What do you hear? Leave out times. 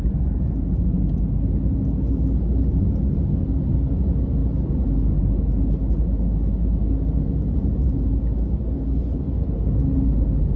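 Steady low rumble of a car being driven: engine and tyre noise, with a few faint clicks or rattles.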